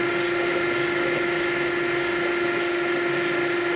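Multi-cut spring seat cutter running in the machine spindle and cutting a cast iron cylinder head, machining the valve stem seal boss and the inner spring landing: a steady machine hum with a constant whine over the cutting noise.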